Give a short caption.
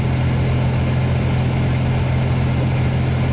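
Car interior driving noise: the engine's steady low drone with tyre and road noise on a wet, slushy snow-covered highway, heard from inside the cabin.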